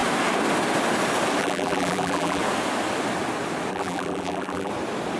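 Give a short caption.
Ocean surf breaking and washing up the beach.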